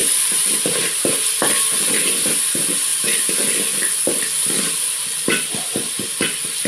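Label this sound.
frying food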